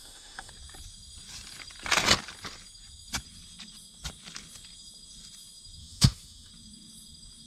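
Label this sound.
insects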